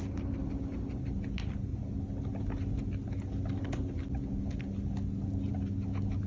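Guinea pigs nibbling and crunching at a hay treat topped with dried vegetable flakes: faint, irregular small crunches and clicks.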